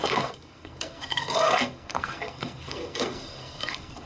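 A ladle stirring and scraping along the bottom and sides of a pressure cooker pot of rice, chicken and water, in a few irregular rasping strokes, the strongest about one and a half seconds in.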